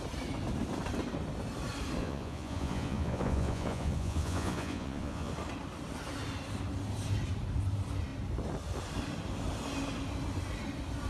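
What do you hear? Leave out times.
Double-stack intermodal container freight cars rolling past close by: a steady loud rumble, with the wheels clacking irregularly over the rail joints.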